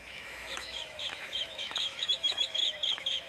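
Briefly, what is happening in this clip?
Birds calling and chirping.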